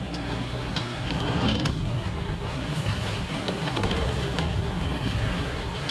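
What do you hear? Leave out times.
Sailing yacht moving through choppy water: water rushing along the hull and wind on the microphone, over the steady low hum of the onboard generator.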